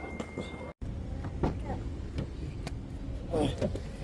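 Low steady rumble of a car heard from inside its cabin, with a few light clicks and a short burst of voice near the end. The first second is room noise with a faint steady high tone, which cuts off abruptly.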